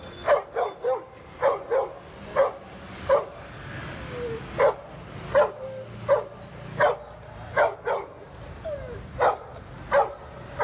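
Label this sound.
dog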